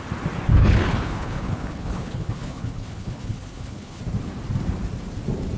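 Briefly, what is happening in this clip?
Steady rain in a thunderstorm.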